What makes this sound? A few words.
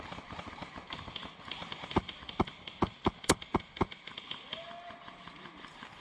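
airsoft gun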